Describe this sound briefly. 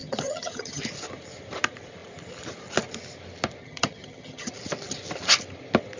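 Plastic spoon stirring thick glue slime in a plastic bowl as spray starch is mixed in: irregular clicks and knocks of the spoon against the bowl, with scraping.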